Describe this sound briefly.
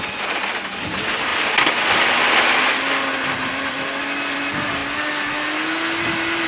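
Rally car's engine running hard under a steady rush of tyre and gravel noise, heard from inside the cabin.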